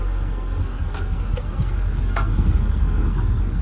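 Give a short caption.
2021 Ford Explorer ST running with a steady low engine hum, with a few sharp, irregularly spaced clicks from the rear wheel area. This is the rear clicking or popping noise that comes when the vehicle is shifted from reverse into drive.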